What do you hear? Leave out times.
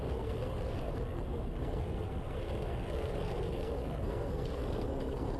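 Steady wind rush on the microphone mixed with the rolling rumble of a mountain bike's studded tyres on the trail, at an even level throughout.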